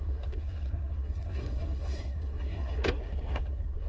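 Truck engine idling with a steady low rumble while a metal slide-out tray drawer is pulled open on its slides, giving a few sharp clacks about one and a half and three seconds in.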